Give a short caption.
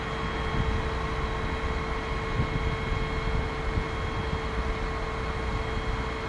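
Steady running hum of a fire-service aerial ladder truck.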